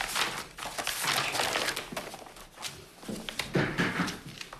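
Sheets of paper rustling and flapping as a stack of pages is leafed through quickly, dying down toward the end.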